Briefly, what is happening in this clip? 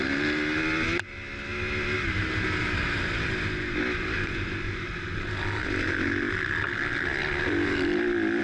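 Motocross dirt bike engines revving hard, the pitch climbing and dropping back over and over as the bikes accelerate around the track.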